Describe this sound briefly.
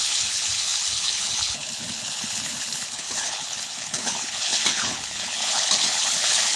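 Potato sticks and green chillies sizzling in hot oil in an aluminium kadai, with a metal spatula scraping and clinking against the pan as they are stirred.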